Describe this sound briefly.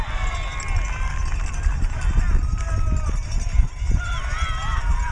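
Several voices shouting and cheering over one another as players and onlookers celebrate a goal.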